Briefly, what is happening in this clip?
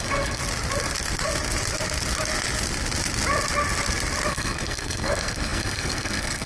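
Wood fire burning in a washing-machine-drum fire pit, crackling steadily with irregular sharp pops.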